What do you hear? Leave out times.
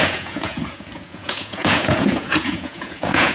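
Cardboard carton being unpacked: a box cutter slitting packing tape, the flaps scraping and folding open, and parts lifted out, in irregular scrapes, knocks and rustles with several sharp knocks.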